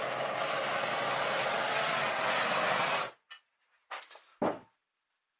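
Handheld butane soldering torch burning with a steady hiss while it heats a tinned lug terminal on a battery cable to solder it. The hiss cuts off suddenly a little over halfway through, followed by a few small handling noises and one sharp knock.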